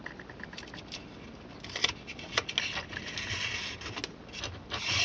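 Masking tape being pulled off and pressed into a small plastic model freight car: faint handling scrapes and small clicks, with a longer rasp near the end.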